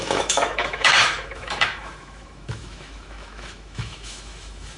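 Knife and fork clattering against dishes on a table, a quick run of clinks and knocks loudest about half a second in, then a few faint taps.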